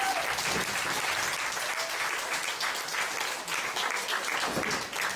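A roomful of people applauding, many hands clapping together steadily.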